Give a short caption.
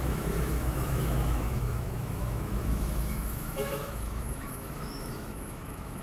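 Motorcycle engine running at low speed in slow, heavy city traffic, with the drone of surrounding car and bus engines.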